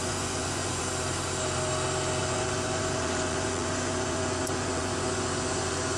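Truck engine running steadily to drive a truck-mounted knuckle-boom crane's hydraulics, a constant hum with a few steady tones, as the crane lifts a load. A short sharp click about four seconds in.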